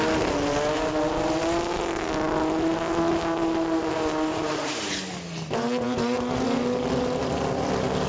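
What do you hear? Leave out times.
Drag-race Toyota Starlet engines held at high, steady revs during smoky burnouts, tyres spinning on the pavement.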